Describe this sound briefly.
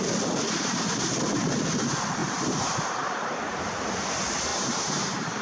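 Battery-powered RC model hovercraft's electric fans running some way off, a hissing rush that swells and fades several times as it is driven around.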